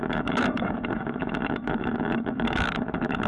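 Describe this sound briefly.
Mountain bike ridden fast along a forest dirt trail, heard from a camera carried on the bike or rider: a loud, steady rush of wind and rolling noise with frequent knocks and rattles as the bike jolts over bumps.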